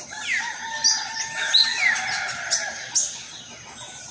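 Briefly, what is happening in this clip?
Birds chirping: short, sharp calls that sweep quickly down in pitch, coming in clusters of several at a time, over a faint steady high-pitched background.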